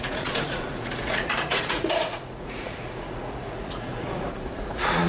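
A quick series of light metallic clinks and clatters over the first two seconds, then quiet room tone, with a short low hum-like sound starting near the end.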